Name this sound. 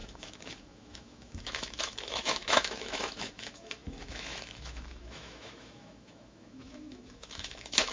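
card pack wrapper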